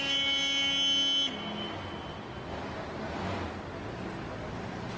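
A vehicle horn sounds one long blast that cuts off suddenly about one and a half seconds in. After it, a vintage Mercedes-Benz minibus engine runs steadily as the bus rolls slowly past.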